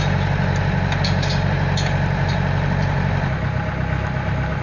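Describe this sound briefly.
An engine idles steadily.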